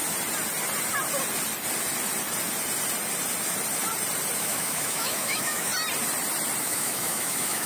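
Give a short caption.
Small waterfall pouring over rock into a shallow pool and crashing onto people standing under it: a steady, unbroken rushing of water.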